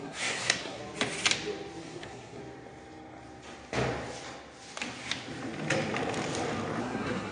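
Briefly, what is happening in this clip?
Metal baking trays knocking and clicking in a wheeled bakery rack.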